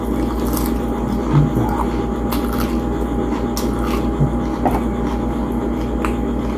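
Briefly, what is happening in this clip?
Close-up chewing and biting of a crispy breaded fried chicken wing, with scattered small crunches and mouth clicks over a faint steady hum.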